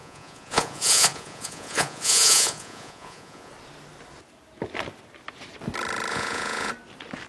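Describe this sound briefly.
Rotary telephone dial being turned and let spin back several times, a run of short scraping, ratcheting strokes.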